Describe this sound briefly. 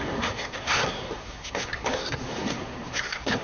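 Round needle file rasping back and forth on a plastic toy axle post built up with super glue and baking soda, shaping it round: quick, light, repeated strokes.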